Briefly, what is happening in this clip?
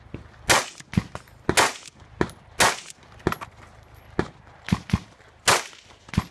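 Rifle shots fired in a long, uneven string, often in quick pairs, each with a short echo.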